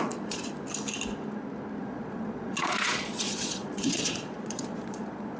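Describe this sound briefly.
Small hard plastic parts of a Mini 4WD kit clicking and knocking on a wooden table as the chassis and wheels are handled, a few clicks ringing briefly.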